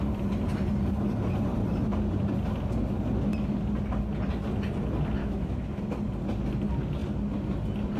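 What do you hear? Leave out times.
Running noise of a Toyama Chihō Railway electric train heard from inside the car: a steady low rumble of wheels on rail with a constant hum, broken by scattered clicks of the wheels over rail joints.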